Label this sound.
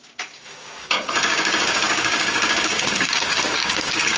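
forging hammer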